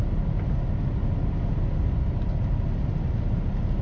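Semi truck's diesel engine running at low speed, a steady low rumble heard inside the cab as the truck rolls slowly.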